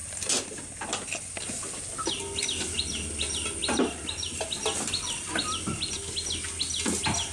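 Goats pulling and chewing fresh green fodder at a wooden feeder: rustling stems and leaves with irregular crunching snaps. From about two seconds in, a bird chirps in quick repeated falling notes, about two or three a second.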